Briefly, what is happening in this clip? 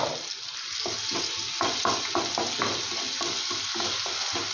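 Ginger-garlic paste and chopped green chillies sizzling in hot oil in a non-stick pot, stirred with a wooden spoon.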